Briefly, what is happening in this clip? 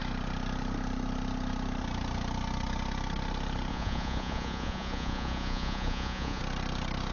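Allis-Chalmers HD5 bulldozer's Detroit Diesel 2-71, a two-cylinder two-stroke diesel, running steadily under load as the dozer works through brush.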